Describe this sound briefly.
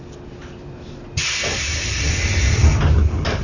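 JR East 115 series electric train releasing compressed air.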